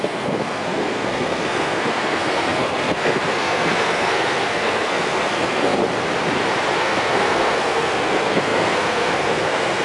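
Steady rushing of a large, high-volume waterfall, the High Falls of the Genesee River, with wind buffeting the microphone.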